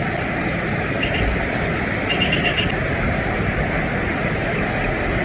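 Steady outdoor rushing noise with a rumbling low end, and a bird chirping faintly: one short call about a second in and a quick run of four or five notes about two seconds in.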